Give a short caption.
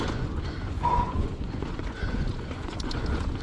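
Mountain bike riding fast down a rough dirt singletrack: wind rumble on the microphone and tyre noise, with frequent rattles and knocks from the bike over roots and bumps.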